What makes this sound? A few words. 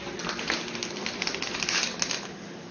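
dog claws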